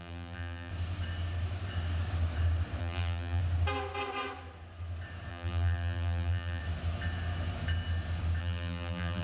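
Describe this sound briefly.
Norfolk Southern diesel locomotives rumbling as they pull a double-stack intermodal train out of a tunnel.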